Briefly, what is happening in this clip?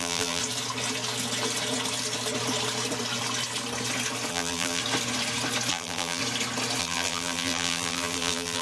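Aquarium filter running: a steady rush of circulating water over a low, even hum.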